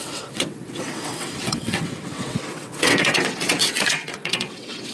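Mazda Bongo door window glass being worked out of its door frame: light clicks and knocks, then a loud rattling scrape about three seconds in, lasting about a second.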